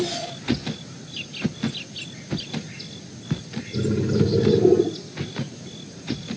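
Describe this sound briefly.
Outdoor wildlife ambience: many short bird chirps over a faint steady insect tone.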